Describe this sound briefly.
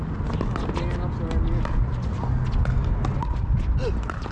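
Pickleball paddles striking a hard plastic pickleball again and again in sharp, irregular pops during rallies, over a steady low outdoor rumble.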